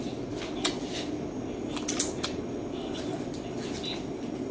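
Eating dried-fish snacks from a foil packet: a few short crackles and crunches from the packet and chewing, over a steady low room hum.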